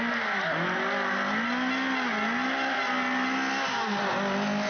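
Lada rally car's four-cylinder engine revving hard through a corner, its pitch rising and dipping several times as the throttle is worked, with tyres squealing on the tarmac.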